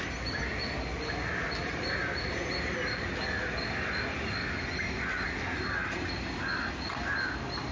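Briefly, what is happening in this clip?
Birds calling in the background over a low rumble.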